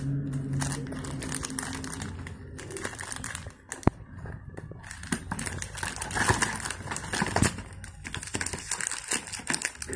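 Plastic chocolate-bar wrappers and a cardboard gift box crinkling and rustling as they are handled and packed into the box, with many small clicks and taps.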